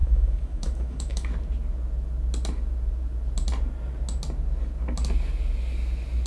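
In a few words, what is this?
computer keyboard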